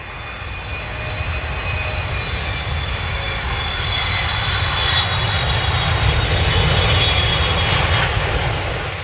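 Quadcopter drone's propellers whining steadily at a high pitch over a hiss and a low rumble, fading in at the start, growing louder toward the middle and fading out at the end.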